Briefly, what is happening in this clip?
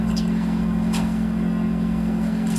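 Sharp metal clicks and clinks of a lever-type valve spring compressor and steel valve springs, retainers and keepers being worked on a 5.7 Vortec cylinder head.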